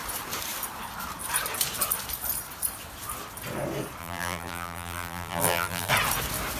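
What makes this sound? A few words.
dog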